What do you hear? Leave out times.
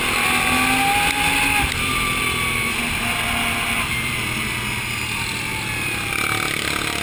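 Can-Am ATV engine running under way on a dirt trail, its revs rising and falling again and again as the rider accelerates and eases off.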